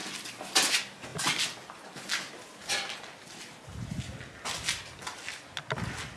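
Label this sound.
footsteps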